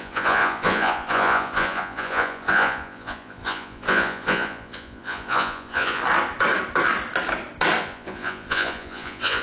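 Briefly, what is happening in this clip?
A spoon scraping spaetzle batter against a stainless steel colander, pressing it through the large holes in rapid, rhythmic metal-on-metal strokes.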